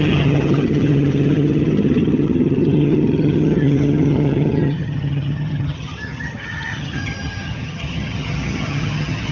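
Motorcycle engine running loud and close, its pitch creeping up for about five seconds, then fading and dropping away about six seconds in.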